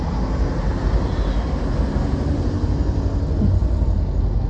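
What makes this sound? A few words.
traffic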